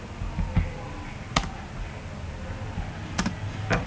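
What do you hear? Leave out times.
Computer keyboard typing.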